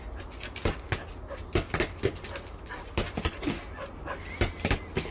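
A dog giving short whimpers and yips, among irregular sharp clicks and taps that are the loudest sounds.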